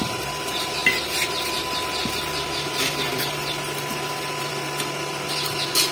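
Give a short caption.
Bossweld inverter arc-welding machine running.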